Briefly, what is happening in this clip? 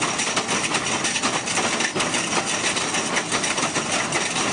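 Excavator-mounted hydraulic drum cutter grinding into cracked rock: a loud, steady, dense crackling clatter of the cutter picks chipping stone, without a break.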